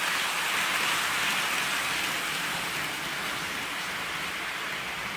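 OO gauge model freight train of tank wagons running past on the track: a steady rushing noise of the wheels rolling on the rails, easing slightly near the end as the last wagon goes by.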